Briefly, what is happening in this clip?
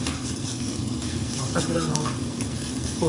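Fried rice sizzling on a hot steel teppanyaki griddle while two metal spatulas scrape and chop through it. Sharp metal clacks of the spatulas on the plate come now and then.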